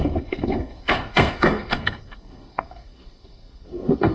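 Red plastic tap and die set case knocking and clicking as it is handled and its stubborn lid is pushed to close. The three sharp knocks about a second in are the loudest.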